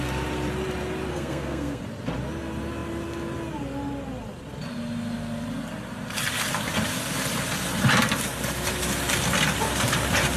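Off-road vehicle engine running, its pitch stepping down and back up with the throttle. About six and a half seconds in, a loud gritty crunching of tyres over rough ground joins it.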